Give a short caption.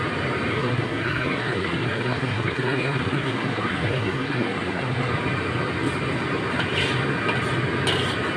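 Steady loud rushing drone of background machine noise.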